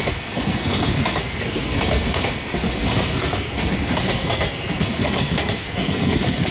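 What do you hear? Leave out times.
Electric freight train passing close by.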